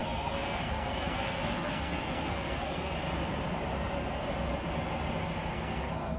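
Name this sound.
propane torch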